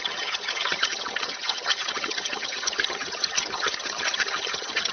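Pond water pumped through a ribbed hose, pouring out of the hose end into a bath of water: a steady splashing, trickling flow.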